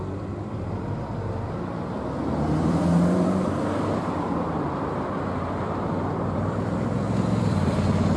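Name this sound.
train and cars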